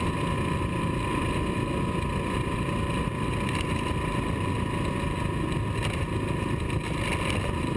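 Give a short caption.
Kawasaki KLR dual-sport motorcycle's single-cylinder four-stroke engine running steadily at cruising speed, heard from the rider's position, mixed with wind and tyre noise on a gravel road. A thin steady whine sits above the engine, and there are a couple of brief ticks.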